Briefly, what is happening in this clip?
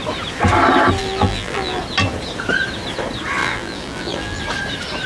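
Chickens clucking, with small birds chirping throughout. A spatula stirring noodles in a metal wok of boiling water knocks against the pan a few times.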